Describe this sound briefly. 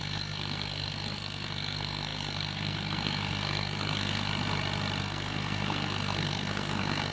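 Farm tractor's diesel engine running steadily under load while pulling a disc plough through dry soil.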